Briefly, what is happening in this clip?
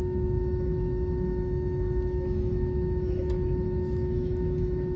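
Jet airliner cabin noise while taxiing: a steady low rumble from the engines at idle, with a constant hum over it. There are a couple of faint clicks.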